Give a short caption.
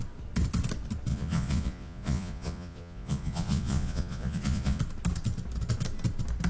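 Typing.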